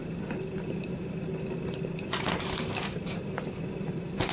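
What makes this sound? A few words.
clay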